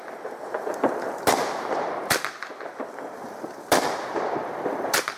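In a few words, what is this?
firework battery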